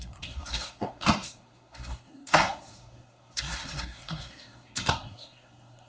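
A few short knocks and rustles, about one a second with quiet gaps between, as someone moves about and handles things close to the microphone.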